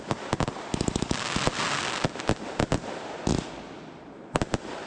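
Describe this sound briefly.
Consumer fireworks going off.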